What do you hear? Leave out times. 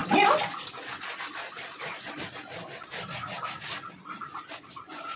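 Hands scrubbing shampoo lather into a wet dog's coat: a steady soft wet rubbing.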